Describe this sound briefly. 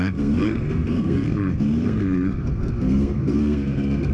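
Honda CR500's 491 cc single-cylinder two-stroke engine under hard riding, revving up and falling off over and over as the rider accelerates and shuts off, its pitch repeatedly rising and falling.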